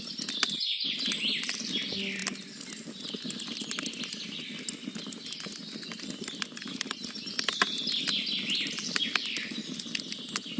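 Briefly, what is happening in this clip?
Wood fire crackling with dense small pops and snaps.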